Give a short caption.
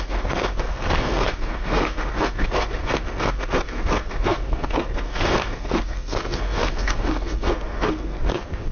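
Frozen shaved ice coated in matcha powder being bitten and chewed close to the microphone: continuous dense crunching and crackling of the ice.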